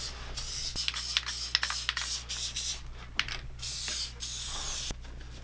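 Aerosol can of spray contact adhesive hissing in several short bursts as it is sprayed on.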